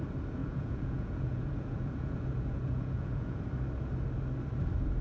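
Steady low drone inside a moving car's cabin: the engine hum and the tyres rolling over a snow-covered road.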